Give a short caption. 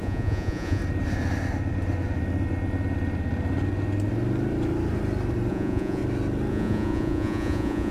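ATV engine running under way at a steady pace.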